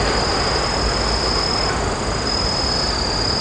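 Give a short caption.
Insects in the grass trilling steadily at a high pitch, the trill wavering in long pulses.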